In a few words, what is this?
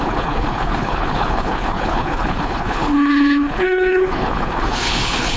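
diesel locomotive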